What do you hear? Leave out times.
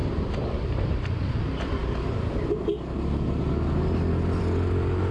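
Scooter engine running at a steady cruising speed, with wind and road noise from riding.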